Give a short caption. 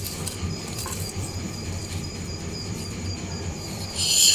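Low steady hum with a faint, high, evenly pulsing chirp, like a cricket.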